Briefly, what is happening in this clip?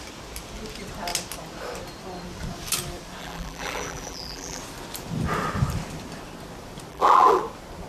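Outdoor ambience with faint distant voices, a few short high bird chirps and scattered sharp clicks of climbing hardware.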